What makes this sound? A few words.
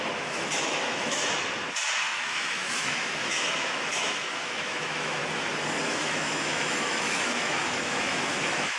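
drum dryer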